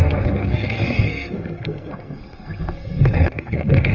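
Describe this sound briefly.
Scuba diver breathing underwater through a regulator.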